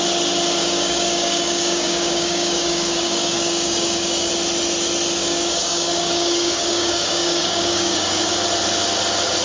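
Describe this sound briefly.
Cook's AC-36 portable bandsaw mill running steadily, its engine and band blade sawing along a large squared cant.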